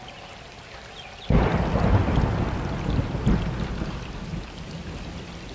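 Steady rain, then a sudden close thunderclap about a second in that rumbles and slowly fades. A second jolt of rumble comes about two seconds later.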